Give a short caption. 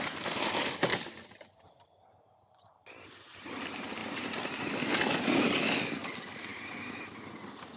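Arrma Mojave 6S RC truck running hard in two bursts: the high whine of its brushless motor and drivetrain over the rush of tyres on gravel and grass. The first burst builds, has a sharp knock at its peak and cuts off. After a short lull it starts again suddenly and fades away.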